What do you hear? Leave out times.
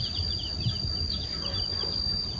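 A brood of young chicken chicks peeping, many short, high, falling peeps overlapping without pause, over a low background rumble and a steady faint high-pitched tone.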